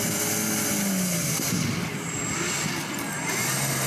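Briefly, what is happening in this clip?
Electric motor and propeller of a bumblebee-styled RC model airplane taxiing on grass.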